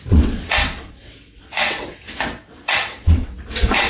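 Sharp clicks at an irregular pace of about one a second, a few of them with a dull thump beneath.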